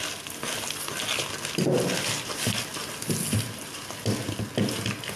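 A hand kneading and mixing a soft dough of butter, sugar, egg yolk and ground peanuts in a plastic bowl. It makes a series of irregular short sounds, the strongest about one and a half seconds in.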